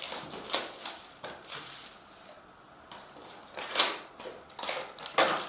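A cardboard trading-card box being opened by hand and its stack of cards slid out and handled: dry scraping and rustling of card stock with a few sharp taps, loudest about three and a half seconds in and again near the end.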